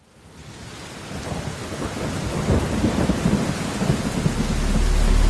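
Rain and thunder fading in from silence: a steady rain hiss with rolling thunder, a deep rumble building about two-thirds of the way through, then a sharp thunderclap near the end.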